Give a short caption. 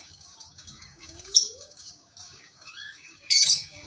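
A flock of lovebirds chattering.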